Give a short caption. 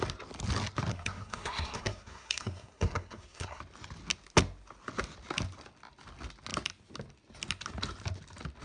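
Cardboard and plastic packaging being handled and pulled loose from the box.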